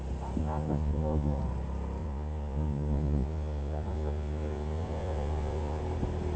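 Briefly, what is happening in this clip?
Motorcycle engine running steadily at cruising speed while riding along a road.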